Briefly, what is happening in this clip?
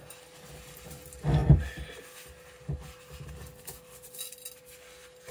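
Gloved hands bending metal antenna tubing around a glass wine bottle: scattered soft handling thumps and rubs.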